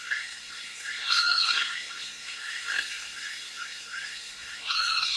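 Toco toucan calling twice, about three and a half seconds apart. Each call is a short note that rises and then falls in pitch, with faint small chirps between the calls.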